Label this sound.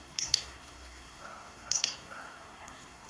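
clicks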